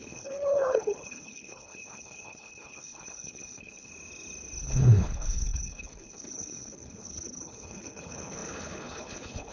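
Lionesses' soft contact calls, telling their cubs it is safe to come out. A short wavering higher call comes about half a second in, and a louder low call about four and a half seconds in, over the steady chirring of crickets.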